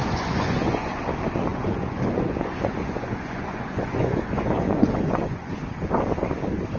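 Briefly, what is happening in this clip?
Road traffic on a snowy city street: a steady wash of car noise.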